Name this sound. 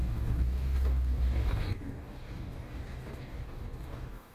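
zipper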